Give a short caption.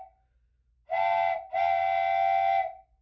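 Steam train whistle sounding three blasts.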